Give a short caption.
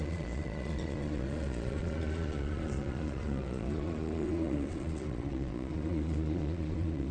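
Scania K280UB city bus heard from inside the cabin while under way: its rear-mounted diesel engine and drivetrain running with a steady low rumble, overlaid by faint whining tones that fall and rise in pitch a few times as the bus slows and picks up speed.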